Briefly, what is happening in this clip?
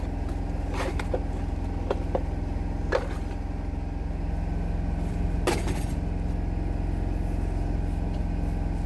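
An engine running steadily at idle.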